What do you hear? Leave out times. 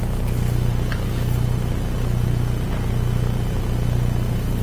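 Steady low hum, with a few faint clicks and rustles as a sheet of paper and the pages of a Bible are handled.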